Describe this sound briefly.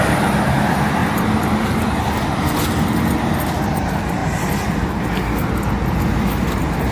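Road traffic on the adjacent street.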